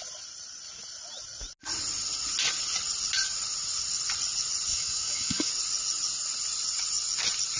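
Steady high-pitched insect chorus, like crickets or cicadas, that grows louder about one and a half seconds in. Four short sharp clicks ring out over it, a pair about two and a half seconds in and another pair near the end.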